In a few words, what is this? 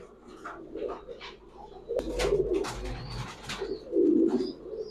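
pigeon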